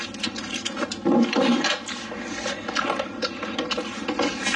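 Close-up eating sounds: a person chewing a mouthful of food, with frequent short clicks and smacks and a louder mouth sound about one and a half seconds in.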